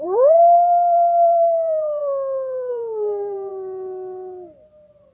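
Wolf howling as a timer alarm, signalling that the countdown has run out. One long howl rises quickly, holds, then slowly falls before cutting off about four and a half seconds in, and a fainter second howl trails off downward near the end.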